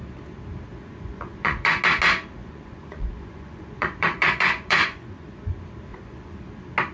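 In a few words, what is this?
hammer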